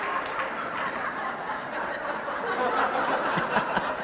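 A hall audience chuckling and laughing together, with murmuring and scattered claps.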